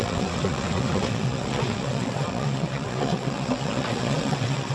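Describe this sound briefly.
Narrow-gauge steam locomotive and its train under way: a steady loud rumble of the running train.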